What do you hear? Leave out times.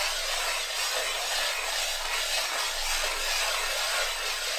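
Glass muller grinding coarse genuine azurite pigment into watercolour paste on a slab: a gritty scraping that swells and fades with each circular stroke.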